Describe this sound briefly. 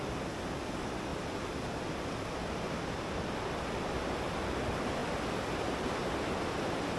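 Shallow rocky river rushing over boulders in a steady wash of water noise.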